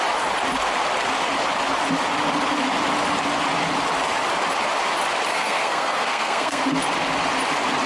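Steady rushing of a river's flowing water, with a light knock about six and a half seconds in.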